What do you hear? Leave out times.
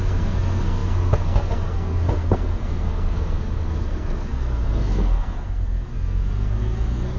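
Tuned MK7 VW Golf GTI's turbocharged 2.0-litre four-cylinder, with an APR Stage 2 tune and CTS downpipe, heard from inside the cabin while driving. A steady exhaust drone runs with scattered pops and crackles.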